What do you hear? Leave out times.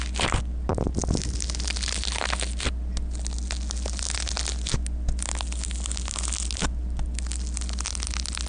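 Close-miked crackling and crunching of polystyrene foam beads squeezed and pushed around by fingers against a small microphone, with many sharp irregular clicks. A steady low hum runs underneath.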